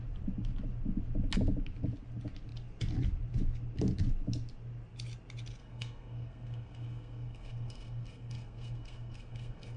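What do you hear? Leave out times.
Small screwdriver clicking and scraping against the metal parts of a Daiwa BG90 spinning reel's rotor and anti-reverse assembly as parts are prised off.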